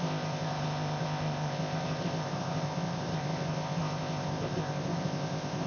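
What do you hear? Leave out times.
Steady electrical hum: a constant low hum with a few fainter, higher steady tones over a background hiss, unchanging throughout.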